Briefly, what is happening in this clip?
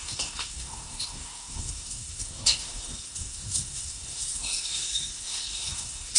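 Thin plastic carrier bag rustling and crinkling as it is handled, with irregular crackles and a few louder crinkles.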